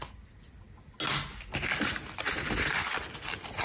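A sharp click about a second in, then irregular rustling and crinkling as paper banknotes and a clear plastic binder pocket are handled.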